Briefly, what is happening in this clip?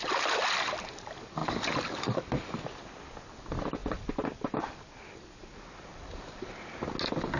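A hooked pike thrashing at the surface beside the boat and being landed in a net: a series of separate water splashes and sloshes.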